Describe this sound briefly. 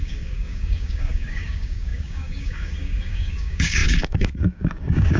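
Outdoor ambience with a steady low wind rumble on the microphone and faint bird chirps.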